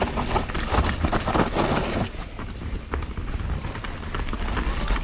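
Mountain bike descending a dirt trail: tyres rolling and scrubbing over wet soil, the bike's chain and frame rattling over bumps, and wind rushing over the camera mic. The rattling and tyre noise is busiest and loudest during the first two seconds.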